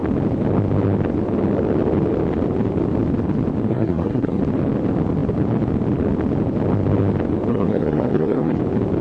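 Steady engine drone of a formation of floatplanes in flight, an even rumbling roar with no breaks.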